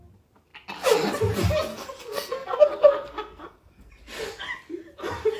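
Stifled laughter: snickers and chuckles held back behind hands over mouths. It breaks out about a second in and comes in two bouts with a short lull between them.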